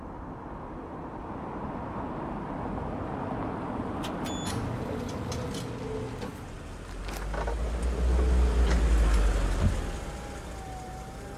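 A car approaching and pulling up close, its engine and tyres building to a low rumble that is loudest for a couple of seconds before cutting off with a click, followed by a faint steady tone.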